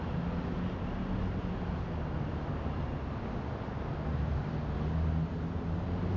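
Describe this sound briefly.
City street traffic: a steady wash of road noise with motor vehicle engines passing.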